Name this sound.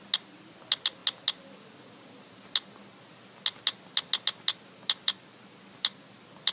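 keyboard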